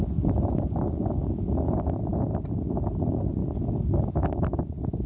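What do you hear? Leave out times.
Wind buffeting the microphone, over repeated clicks, knocks and scrapes of a metal hive tool prying a wooden frame loose from a beehive box and lifting it out.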